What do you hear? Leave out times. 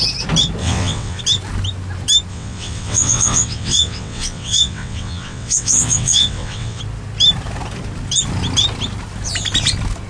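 Small aviary finches and waxbills chirping: many short, high, sharp calls throughout, some in quick runs of several, over a low steady hum.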